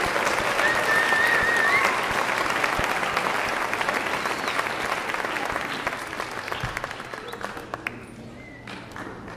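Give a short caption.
Audience applauding.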